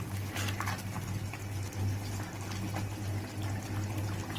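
Rice pulao boiling in a wide pan, the water bubbling steadily, with a few light clicks of a spoon being worked through the rice, over a steady low hum.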